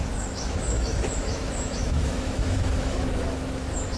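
A bird calling a series of short, high, falling chirps, about three a second, that stop about two seconds in and start again near the end, over low outdoor rumble.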